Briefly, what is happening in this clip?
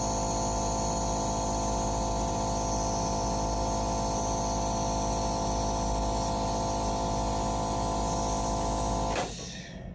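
Nebulizer running with a steady electric hum, turning the test solution into a fog that is breathed through a face mask.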